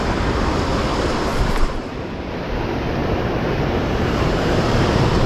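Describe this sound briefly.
Sea surf surging and breaking against the rocks below, mixed with wind buffeting the microphone.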